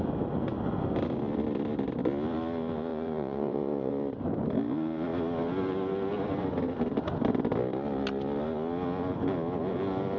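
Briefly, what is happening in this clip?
Enduro dirt bike engine under way, its pitch climbing several times and falling back as the rider accelerates and eases off over rough ground.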